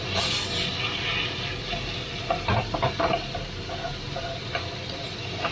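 Diced chicken breast sizzling in a non-stick frying pan while a spatula stirs and turns it. The spatula scrapes and taps against the pan in a quick cluster about halfway through, then once or twice more near the end.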